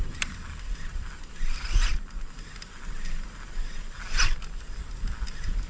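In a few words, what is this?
fishing reel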